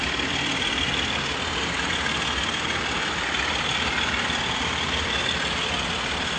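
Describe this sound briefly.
OO gauge model diesel locomotive running steadily along the track with its coaches in tow: a steady, even running rumble.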